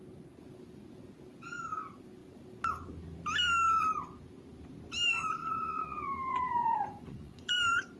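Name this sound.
kitten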